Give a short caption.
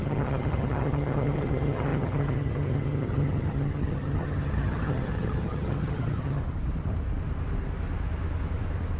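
Suzuki V-Strom motorcycle engine running in city traffic under a heavy low rumble.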